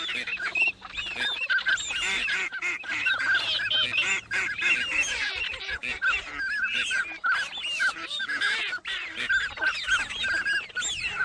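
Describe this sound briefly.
A flock of Eurasian teal calling.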